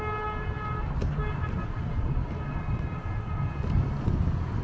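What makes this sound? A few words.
car horn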